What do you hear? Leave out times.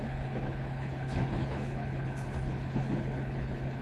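JR West 105 series electric train running, heard from inside the motor car KuMoHa 105-10: a steady hum and whine from the traction motors and gears, with the wheels clicking over rail joints.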